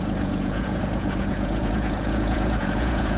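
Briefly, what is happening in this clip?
Robinson R44 helicopter's six-cylinder Lycoming piston engine running steadily at low power on the ground while the main rotor turns slowly.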